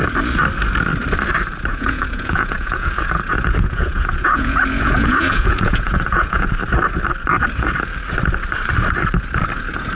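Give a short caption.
Dirt bike engine running under load on a rough trail, revving up and falling back several times, with frequent knocks and clatter from the bike bouncing over bumps.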